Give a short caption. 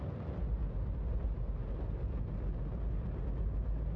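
Space Shuttle main engine, burning liquid hydrogen and oxygen, firing on a test stand: a loud, steady rocket roar heard across open ground.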